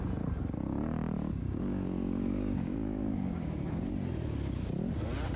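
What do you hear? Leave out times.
Yamaha dirt bike engine heard from on board while riding, revving up and falling back again and again as the rider works the throttle and gears over the track.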